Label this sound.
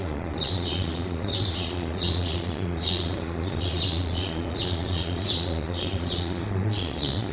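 bird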